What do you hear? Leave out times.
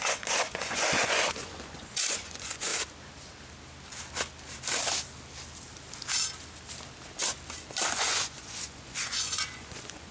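A knife carving a small piece of wood by hand.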